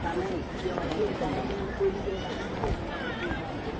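A crowd of people talking at once, several voices overlapping into steady chatter.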